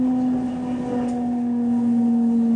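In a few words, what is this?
train inverter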